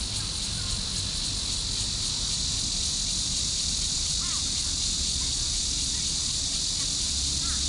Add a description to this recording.
in the Park, Cicada cry, traffic sound, Retired elderly and women